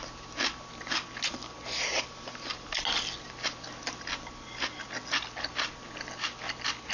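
Close-miked chewing and mouth smacks of a person eating shrimp fried rice: many short clicks and wet smacks, the loudest a bit over two and a half seconds in, with chopsticks now and then scraping the bowl.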